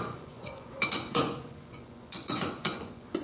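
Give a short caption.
Hand tools knocking and clicking on the brake master cylinder and booster as the master cylinder is fitted.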